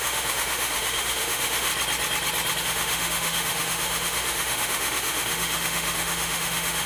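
A machine motor running with a fast, even pulsing and a faint steady whine, starting abruptly and cutting off near the end.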